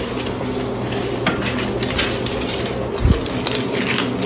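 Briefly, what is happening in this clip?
A steady low machine hum fills a small room.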